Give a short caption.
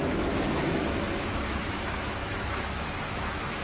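Steady rush of pumped water pouring out of an irrigation line's fully open bypass, with a low rumble underneath. The pressure is too low for the rain gun to spray.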